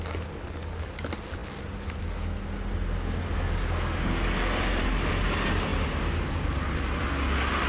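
A cowhide leather jacket being handled and turned over on a sewing table, rustling in two swells in the middle and near the end, over a steady low hum. Two sharp clicks about a second in.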